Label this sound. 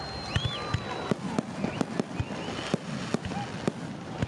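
fireworks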